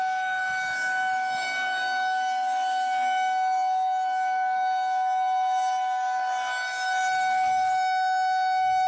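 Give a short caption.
Federal Signal 2001-SRN rotating electromechanical tornado siren sounding a steady tone during a test, its horn turning on the pole while the pitch holds level.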